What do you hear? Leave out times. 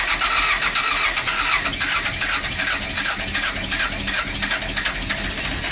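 Boat's inboard diesel engine, stood unused all winter, cranking and starting.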